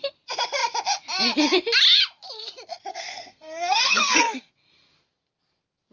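A baby laughing hard in quick bursts, some of them high-pitched, that stop about four and a half seconds in.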